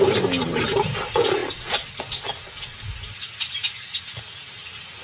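Bengal tiger growling low for about the first second and a half, then fading to quieter rustling with scattered faint clicks.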